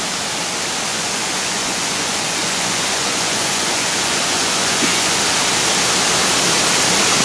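Steady rushing of a rocky stream running over and between boulders, growing slowly louder, with a single small knock about five seconds in.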